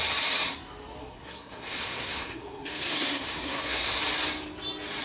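Sawmill machinery running: a rasping mechanical noise that eases off briefly every second or two, over a steady motor hum.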